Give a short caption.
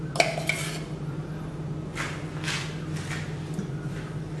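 Ceramic bowls and utensils being set down and knocked against a wooden cutting board: about a dozen scattered sharp knocks and clinks, a few ringing briefly like struck crockery. A steady low hum runs underneath.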